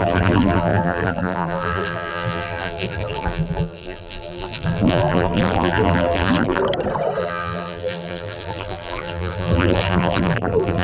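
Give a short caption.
Scuba breathing through a regulator underwater.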